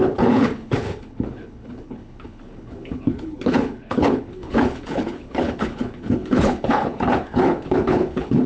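Scissors chopping and crunching through a cardboard box in a series of irregular snips, hard going with scissors instead of a box knife.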